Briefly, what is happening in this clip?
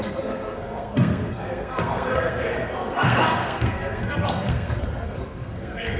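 Live basketball in a gym: a basketball bouncing on the hardwood court, short high sneaker squeaks, and players' and spectators' voices echoing in the hall.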